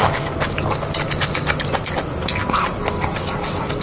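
A close-miked slurp of spicy instant noodles, then chewing with many quick, irregular wet clicks and smacks of the mouth.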